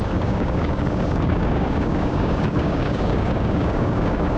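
Twin-V8 jet boat under way: wind buffeting the microphone and water rushing past, with the engines' steady drone faint underneath.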